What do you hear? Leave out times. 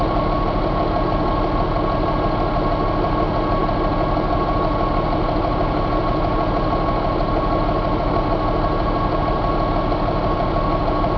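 2006 Hino J08E inline-six diesel engine idling steadily.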